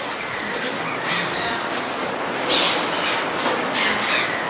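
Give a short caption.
Gulls calling again and again with short, harsh squawks, several falling in pitch and some overlapping, over a steady background hiss.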